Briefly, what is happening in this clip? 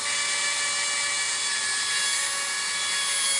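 High-speed handheld rotary tool with a small grinding stone running steadily against the steel of an adjustable wrench's jaw, a high whine that dips and wavers under load.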